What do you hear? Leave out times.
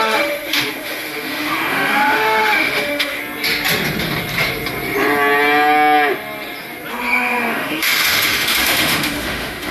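A pen full of cattle mooing and bawling, many calls overlapping one after another without a break, with an occasional sharp knock.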